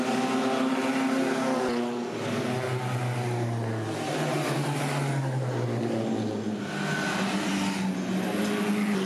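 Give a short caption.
Bugatti Type 35 racing cars' straight-eight engines accelerating hard past one after another. Each engine's pitch climbs and drops again at the gear changes.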